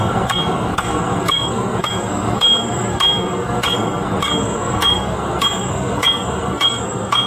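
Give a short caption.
Hammer driving a ball bearing onto the hub of a Kubota Bultra B16 front-axle bevel ring gear.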